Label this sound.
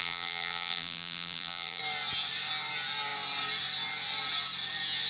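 angle grinder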